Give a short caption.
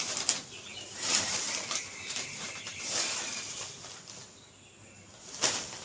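Cotton handloom tant sarees being unfolded and laid out by hand: the cloth rustles and flaps in irregular bursts with quieter stretches between.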